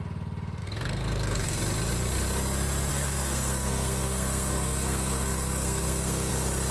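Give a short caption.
Portable band sawmill's engine idling.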